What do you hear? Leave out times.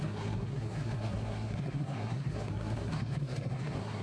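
Motorboat engine running with a steady low drone.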